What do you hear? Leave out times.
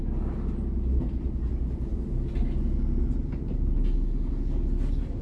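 ADL Enviro 400 double-decker bus's diesel engine heard from on board, a steady low rumble.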